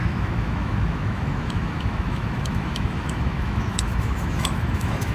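Steady wind rumble on the phone's microphone, with scattered light clicks and jingles from about one and a half seconds in as a chocolate Labrador puppy runs up. A brief louder rustle comes near the end as the puppy reaches the phone.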